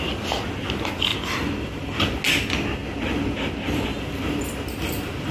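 Golden retriever nosing and mouthing at bedding, making small mouth clicks and cloth rustles, with one sharper click about two seconds in.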